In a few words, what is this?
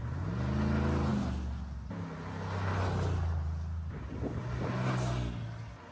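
pickup truck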